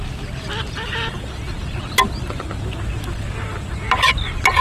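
Metal cooking utensils clinking sharply: once about two seconds in, then three or four quick clinks near the end, over a low outdoor rumble with faint bird chirps.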